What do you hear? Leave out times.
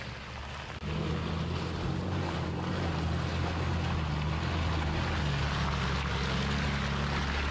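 Off-road vehicle engine running under load.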